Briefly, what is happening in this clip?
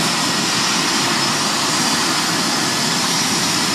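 Swedish JAS 39 Gripen's Volvo RM12 turbofan idling on the ground: a steady rushing noise with a thin, constant high whine over it.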